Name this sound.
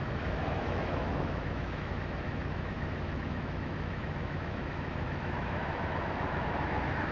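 mechanical hum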